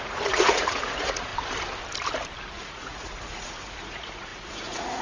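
River water splashing and trickling around a brown bear wading through shallow water, with a louder splash about half a second in.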